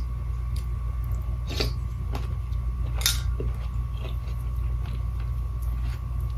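A person eating with a spoon from a bowl: scattered small clicks of spoon and mouth among the sounds of chewing, the sharpest about three seconds in, over a steady low hum.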